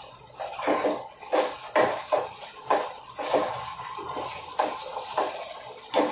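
Steel spoon stirring and scraping a thick masala paste frying in a nonstick pan: short knocks and scrapes about twice a second over a faint sizzle. The paste is being fried until its raw smell is gone.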